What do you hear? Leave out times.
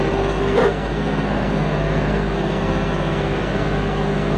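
Kioti NS6010 compact tractor's diesel engine running steadily while the front-loader grapple's hydraulics clamp and lift a large rock.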